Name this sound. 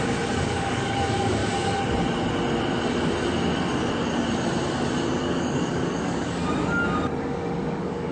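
train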